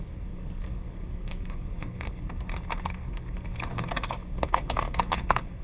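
Typing on a computer keyboard: scattered key clicks beginning about a second in, coming in quicker runs in the second half.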